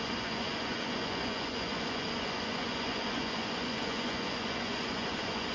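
Steady hiss of a gas torch flame, unchanging throughout.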